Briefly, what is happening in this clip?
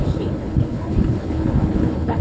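Low rumble of wind and water on an open motorboat.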